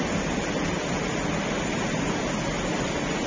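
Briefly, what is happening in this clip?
Water gushing and churning through a dam's sluice outlet: a steady, loud rush of white water.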